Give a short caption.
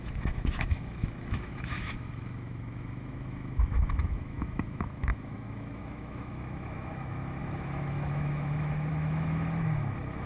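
ATV engine running on a dirt trail, its note rising and falling with the throttle.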